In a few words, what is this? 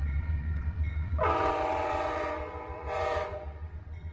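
diesel locomotive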